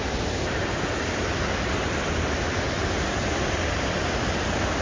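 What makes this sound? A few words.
waterfall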